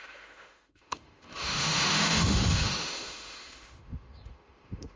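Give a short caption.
A DeWalt corded jigsaw and an electric drill working plywood in several short bursts: motors spinning up, running steadily under load while sawing and boring through the board, and winding down.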